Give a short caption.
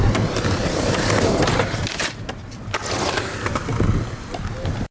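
Skateboard wheels rolling over concrete.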